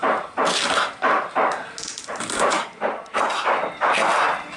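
Kitchen knife slicing crisp green chilies on a wooden cutting board: about ten irregular crunching cuts, each ending in a tap of the blade on the board, with a quick flurry a little after two seconds.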